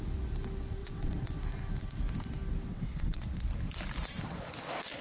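Campfire of dry twigs and branches crackling, with scattered sharp pops. About four seconds in comes a short, loud hiss.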